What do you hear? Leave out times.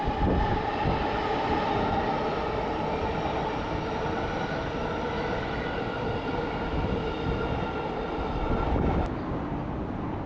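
Electric train running past.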